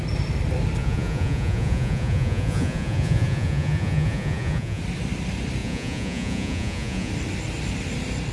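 Steady low rumble of outdoor background noise, with faint thin tones higher up.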